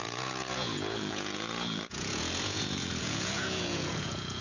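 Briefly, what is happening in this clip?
Small off-road pit bike engines revving up and down as the riders climb out of a dirt gully, the pitch rising and falling with the throttle. The sound breaks off abruptly several times between takes.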